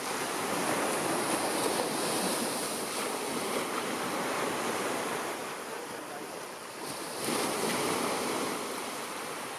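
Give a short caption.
Small waves breaking and washing in at the shoreline.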